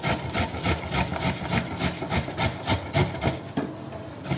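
Raw mango being grated by hand on a stainless steel grater: quick, regular scraping strokes, about four a second, easing off near the end.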